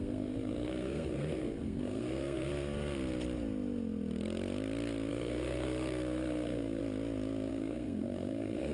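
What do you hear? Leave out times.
A 2008 Honda TRX450R ATV's single-cylinder four-stroke engine under way, its revs rising and falling continually as the throttle is worked.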